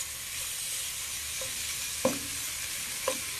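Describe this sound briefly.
Diced chicken and onions sizzling steadily as they fry in a pot, stirred with a spatula.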